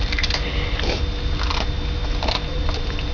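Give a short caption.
A cat chewing a piece of raw cucumber.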